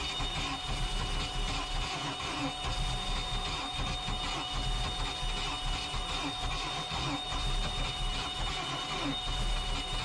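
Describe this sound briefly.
Carbureted inboard boat engine running steadily, its pitch wavering a little.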